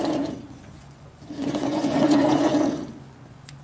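Transmission of a 1955 International 100 tractor grinding and rumbling as a rear hub is turned by hand. It comes in surges with each turn, one fading about half a second in and another swelling from about one and a half to three seconds in. It sounds like a bad bearing, which the owner places at either the front bearing of the transmission gear or the rear bearing.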